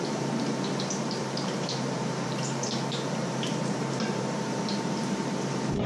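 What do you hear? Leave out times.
Fritters frying in hot oil in a pan.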